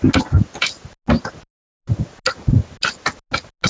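Computer keyboard being typed on: a faint, irregular run of quick key clicks.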